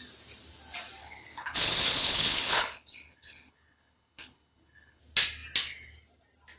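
Pressure cooker letting off a loud hiss of steam for about a second, after a softer steady hiss. Then a few short knocks of a bowl and pots being handled on the stovetop.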